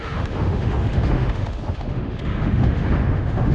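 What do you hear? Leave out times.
Mountain bike riding down a dirt forest trail: wind buffeting the microphone, with tyres rumbling over dirt and roots and the bike rattling and knocking over the bumps.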